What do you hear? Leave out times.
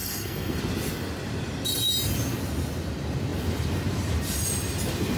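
Double-stack intermodal freight train cars rolling past: a steady low rumble of wheels on rail. High-pitched wheel squeals and screeches come and go several times.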